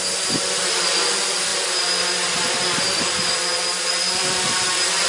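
Quadcopter's electric motors and propellers whirring as it lifts off and hovers, with a steady high whine over a hum of several tones.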